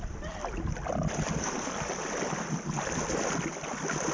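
Shallow seawater sloshing and splashing around people and a pig wading and running through it, with wind rumbling on the microphone in the first second or so.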